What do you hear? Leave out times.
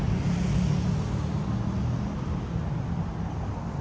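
City street traffic.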